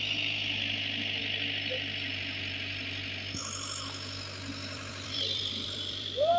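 Caterpillar excavator's diesel engine running steadily, with a high hiss over it that fades about halfway through. Near the end, a short loud call rises and falls in pitch.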